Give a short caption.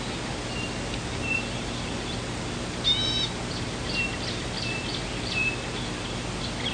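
Wild birds calling in the bush: a scatter of short high chirps and whistles.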